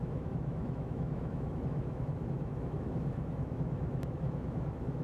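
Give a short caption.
Steady low rumble of a large container ship under way, unchanging throughout.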